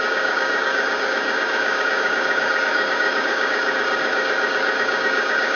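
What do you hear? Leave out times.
Oil-film strength test machine running: its electric motor turns a ring against a lubricated steel sample with a steady, high whining grind.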